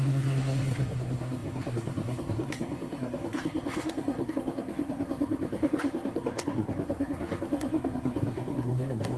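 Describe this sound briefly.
A motorcycle engine running at idle and revved up briefly a few times, with a few light clicks over it.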